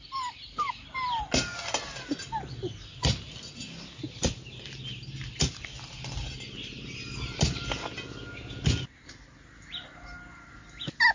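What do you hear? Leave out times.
Chickens clucking and squawking in short falling calls, with birds chirping.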